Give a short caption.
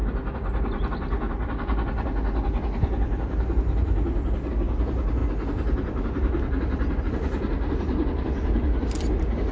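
Rebuilt LMS Royal Scot class 4-6-0 steam locomotive approaching at speed with a train, working hard. Its sound grows steadily louder.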